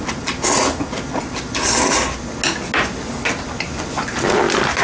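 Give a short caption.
Ganjjajang noodles being slurped off chopsticks.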